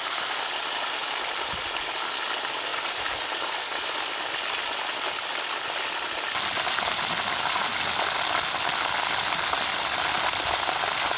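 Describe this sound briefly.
Beef ribs frying in a large pot.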